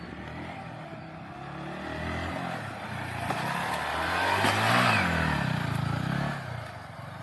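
Motorcycle engine running as the bike is ridden past. Its pitch rises to a peak about four and a half seconds in, then falls, and climbs again near the end.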